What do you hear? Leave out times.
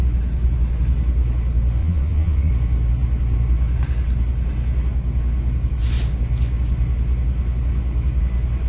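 Steady low background hum.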